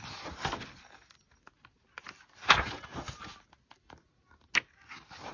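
Pages of a hardcover picture book being turned by hand: short paper rustles, a louder swish with a soft thud about two and a half seconds in, and a single sharp tap near the end.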